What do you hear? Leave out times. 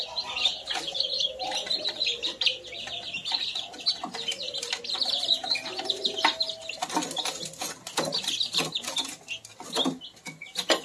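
A group of month-old kampung chicks chirping and peeping continuously, mixed with lower clucking calls and frequent short clicks as they move about the brooder floor.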